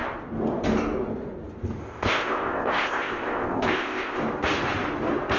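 Sheet-metal interior wall panel of a school bus being kicked repeatedly to bend it off the wall: a metallic bang with a rattling, ringing decay about once a second.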